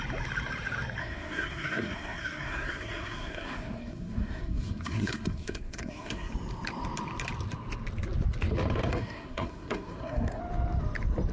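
Spinning reel whirring steadily for about four seconds as line is wound in, then splashing and a run of sharp knocks and clicks as a small fish is lifted out of the water and swung aboard the boat.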